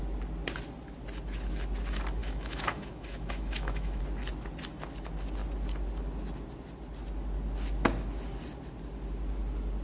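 Paper pages of a paperback book riffled and turned by hand: a run of quick, light papery flicks, with one sharper snap late on, over a steady low rumble.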